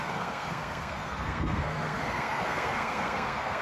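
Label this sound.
ambulance siren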